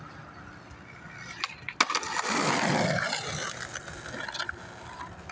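Skateboard wheels rolling on pavement, after a sharp clack of the board about one and a half seconds in. The rolling is loudest for a second or two after the clack and then eases off.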